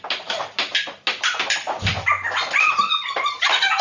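A ping-pong ball clicking back and forth off paddles and table in a quick rally, a few strikes a second. About two seconds in there is a dull thump, followed by high-pitched wavering squeals.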